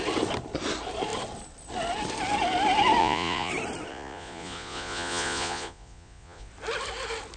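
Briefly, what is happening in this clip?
Electric motor and gearbox of a radio-controlled scale crawler truck whining. The pitch rises and falls with the throttle, with short pauses where it stops.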